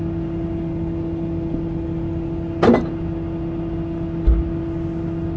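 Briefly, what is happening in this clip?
Steady hum of the well service truck's engine running.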